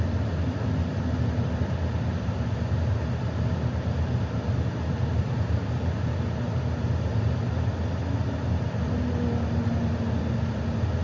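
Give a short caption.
Range Rover's engine idling, heard inside the cabin as a steady low rumble.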